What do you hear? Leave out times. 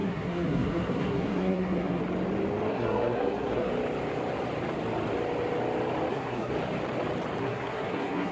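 Wooden mahogany motorboat's engine running under way over the rush of water.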